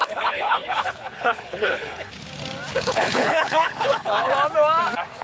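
Several people's voices talking over one another.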